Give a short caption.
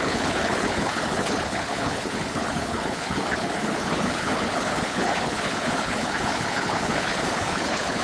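Severe hailstorm: hailstones and heavy rain pelting down, a steady, dense din at an even, loud level.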